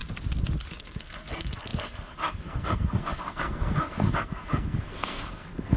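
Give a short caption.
Shar-pei panting as it wades through deep snow, with repeated crunching footsteps in the snow throughout.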